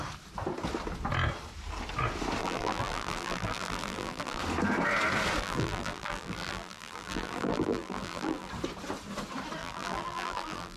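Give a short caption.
Livestock calling in a barn: pigs grunting and goats bleating on and off.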